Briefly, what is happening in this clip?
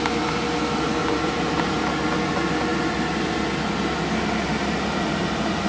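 Steady mechanical hum and hiss with faint steady tones, as from a fan or small motor running, with a couple of light clicks.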